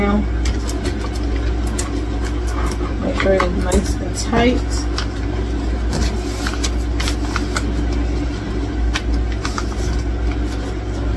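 Hands handling and smoothing sheets of sublimation paper on a Teflon sheet: scattered light clicks and paper rustles over a steady low hum, with a few brief mumbled words near the start and about three and a half seconds in.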